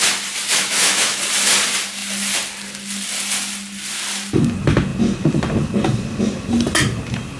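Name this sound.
plastic bag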